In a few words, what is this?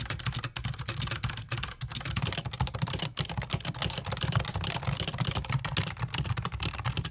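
computer keyboard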